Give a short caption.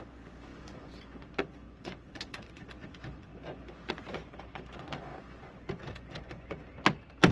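Plastic dash trim bezel around a Chevy Silverado's radio being pried loose by hand: irregular clicks and creaks of plastic as its retaining clips are worked free.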